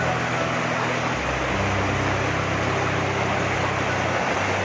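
Shallow rocky river rushing and splashing over boulders in a steady, even rush. A low steady hum runs underneath and shifts in pitch twice.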